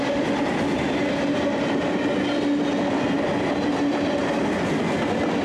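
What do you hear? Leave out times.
Covered hopper cars of a freight grain train rolling past at close range: the steady loud rush and rumble of steel wheels on rail, with a steady hum running through it.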